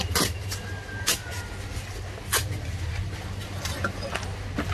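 A few sharp clicks or taps, three louder ones in the first three seconds followed by fainter ticks, as of small hard objects being handled.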